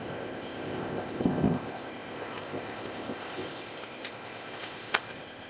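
Storm wind and rain rushing steadily, with a strong gust about one and a half seconds in and two sharp ticks near the end.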